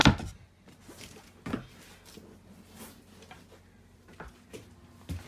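Wooden hatch lid set back in place with a loud clatter, followed by a few light knocks over a faint steady low hum.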